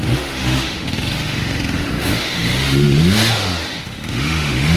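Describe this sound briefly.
Dirt bike engines revving.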